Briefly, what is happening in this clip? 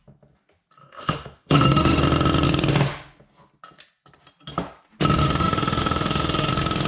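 Pneumatic air hammer with a drift driving worn valve guides out of a UMZ Evotech cylinder head. It comes in several bursts of rapid hammering.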